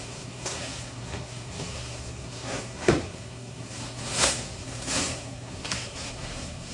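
Kitchen cookware and utensils being handled during cooking: a sharp knock about three seconds in, two short noisy swishes a second or two later and a few lighter clicks, over a steady low hum.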